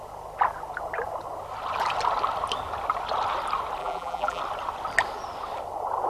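Water gurgling and lapping with scattered small clicks and splashes, growing louder about one and a half seconds in.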